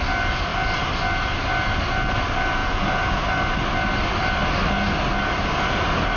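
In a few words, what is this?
crossing bell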